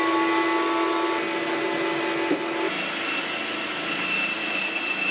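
Band saw running with a steady hum. About two and a half seconds in, its blade starts cutting into a bark-covered oak log and a harsher, noisier cutting sound takes over.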